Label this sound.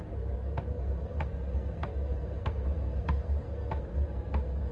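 fuel pump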